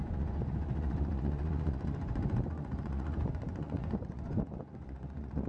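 Small river passenger launch's engine running steadily as it passes at speed, with water rushing at its bow; the deep engine drone weakens about four seconds in.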